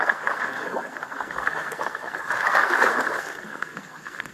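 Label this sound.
water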